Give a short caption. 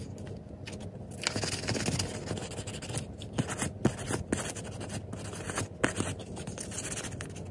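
A small toy car wheel wet-sanded by hand with a folded sheet of wet-and-dry sandpaper: quiet, irregular scratchy rubbing strokes.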